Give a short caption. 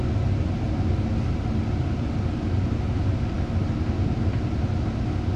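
Volvo B9TL double-decker bus running, heard from inside the passenger cabin: a steady low engine rumble with no sharp changes.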